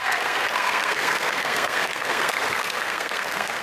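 Audience applauding, the clapping growing louder about a second in.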